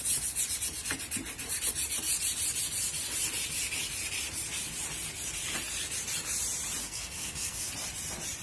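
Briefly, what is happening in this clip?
Hand sanding with a sanding block on a primed refrigerator door: quick, even back-and-forth scraping strokes. This is the smoothing of the primer, the last preparation step before the paint goes on.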